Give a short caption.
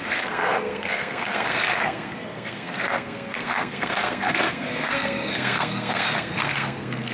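Plastic spoon stirring and scraping dry semolina, sugar and ghee in a plastic bowl: a quick, irregular run of gritty scrapes.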